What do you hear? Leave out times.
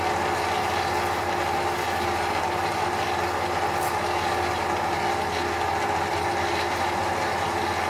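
Electric stand mixer running steadily, its wire whisk beating eggs and sugar in a stainless-steel bowl.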